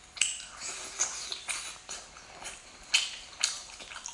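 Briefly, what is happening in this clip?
Wet, sticky crackles and squelches as fingers pull apart the cooked meat and innards of a large sea snail, irregular.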